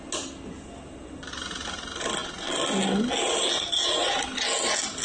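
Scraping and rubbing of a hand tool in irregular strokes, starting about one and a half seconds in and growing louder, after a single click near the start.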